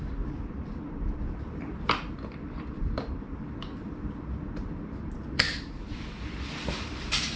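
Gloved hands fitting a plastic fork guard to a suspension fork's lower leg, fastening it with cable ties: handling and rustling with four separate sharp plastic clicks, the loudest about five and a half seconds in.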